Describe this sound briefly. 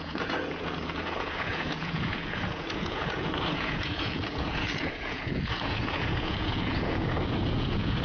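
Mountain bike rolling over a stony dirt trail: a continuous rush of tyre and frame noise with wind on the microphone.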